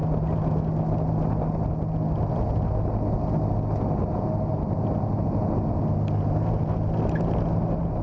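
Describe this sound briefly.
Dirt-track race car's engine, heard from inside the cockpit, running loud at racing speed.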